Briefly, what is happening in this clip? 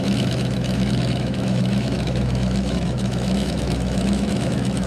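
Supercharged big-block V8 of a Pro Mod pulling tractor under full load on the sled.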